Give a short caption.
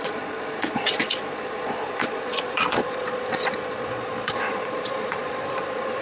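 Sharp snapping clicks of a spring-loaded desoldering pump being cocked and fired as the motor solder joints on a CD mechanism's circuit board are sucked clear.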